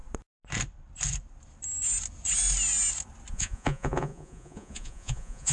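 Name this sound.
cordless driver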